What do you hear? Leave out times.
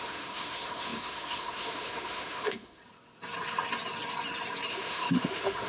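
Knocks and clatter on an aluminum boat as a tool is fetched from a compartment.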